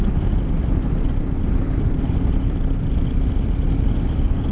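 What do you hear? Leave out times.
Motorcycle ride on a Royal Enfield Meteor 350: wind buffeting the microphone over the single-cylinder engine running at a steady cruise.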